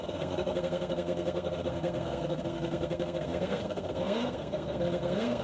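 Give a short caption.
Norton NRS588 twin-rotor Wankel racing engine running at idle, the throttle blipped again and again so the revs rise and fall quickly.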